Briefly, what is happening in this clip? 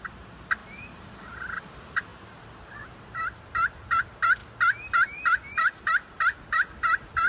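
Turkey yelping.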